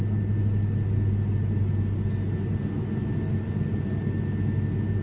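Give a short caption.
Turboprop airliner engine and propeller heard from inside the cabin: a loud, steady low drone.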